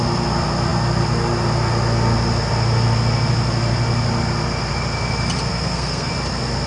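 Crickets trilling in a steady, unbroken high chorus over a low, steady rumble.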